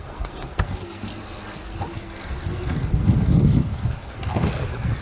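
Spinning reel being wound in while a hooked fish is fought on a bent rod: scattered clicks and, for a couple of seconds, a steady whine. Low buffeting about two and a half seconds in, which fits wind on the microphone, is the loudest part.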